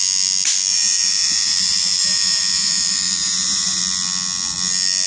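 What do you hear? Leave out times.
Electric tattoo machine buzzing steadily while it needles ink into the skin of a back.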